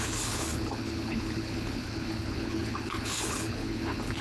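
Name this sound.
noodle slurping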